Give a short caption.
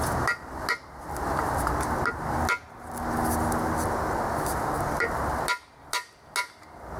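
Hammer striking a freeze plug driver to drive an expansion plug into a core hole in a small-block Chevy 350 engine block: about ten sharp metallic blows in pairs and small groups, each with a short ring. The plug goes in and seats.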